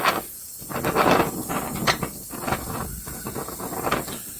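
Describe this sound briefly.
Oxy-acetylene torch welding a steel car trunk lid seam with filler rod: irregular crackling and spitting from the weld puddle.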